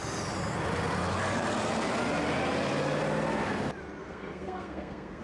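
A bus running close by, its engine a loud steady hum under broad road noise that cuts off suddenly about three and a half seconds in, leaving quieter street sound.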